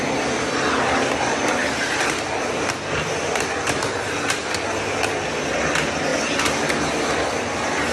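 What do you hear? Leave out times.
Vacuum cleaner running steadily as its wide floor nozzle is worked along stair treads, with frequent sharp clicks throughout.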